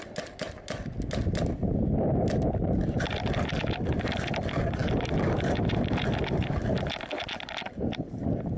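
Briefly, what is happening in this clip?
A paintball player running with a head-mounted camera: footsteps and gear rustle as a steady rumble.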